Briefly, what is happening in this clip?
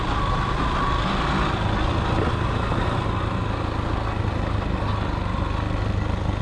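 Yamaha motorcycle running at low speed over a rough dirt road, a steady engine and road rumble.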